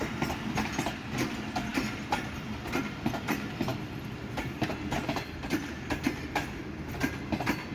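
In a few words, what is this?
train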